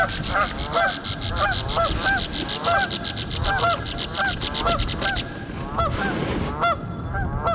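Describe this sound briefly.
Canada geese honking.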